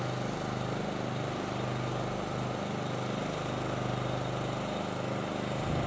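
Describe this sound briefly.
A small engine running steadily, a continuous even drone that neither rises nor falls.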